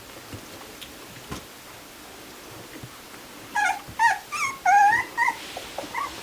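Three-week-old Kromfohrländer puppies squeaking and yipping while they wrestle: a quick run of about six short, high-pitched cries starting about three and a half seconds in, with a couple of fainter ones after.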